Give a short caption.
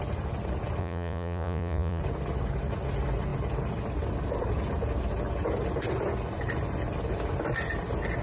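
Kitchen sounds: a steady low hum, with occasional clinks and knocks of utensils and dishes being handled.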